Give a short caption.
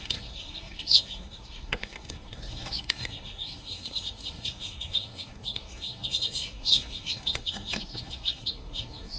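An American robin splashing and fluttering its wings in a shallow bird bath, with scattered sharp splashes, over near-continuous high chirping and twittering of birds.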